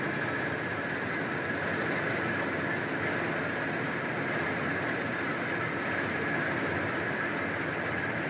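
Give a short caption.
Preet combine harvester running under load while cutting standing grain: a steady, loud mix of engine and threshing machinery noise with a constant high-pitched whine over it.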